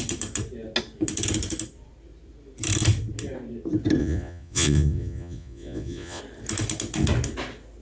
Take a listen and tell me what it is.
Sound effects > Objects / House appliances
MECHRtch-Samsung Galaxy Smartphone Washing Machine, Ratchet Dial, Turning Nicholas Judy TDC
A washing machine ratchet dial turning.